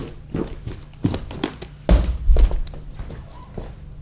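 Footsteps and small knocks, with a heavier thud about two seconds in and a couple more just after.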